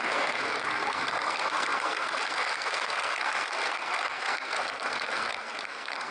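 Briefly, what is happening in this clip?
Audience and performers applauding, a dense steady clapping.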